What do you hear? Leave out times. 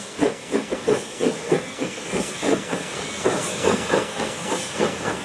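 S&DJR 7F 2-8-0 steam locomotive No. 53809 working a train past.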